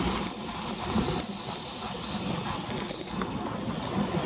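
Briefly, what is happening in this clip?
Wind noise on a handlebar-mounted camera's microphone, with road rumble and rattle from a road bike riding at speed in a pack of racing cyclists.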